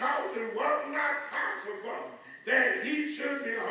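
A man preaching through a microphone in a raised, strained, half-chanted voice, with a short pause about two and a half seconds in.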